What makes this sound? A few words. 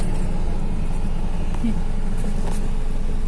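car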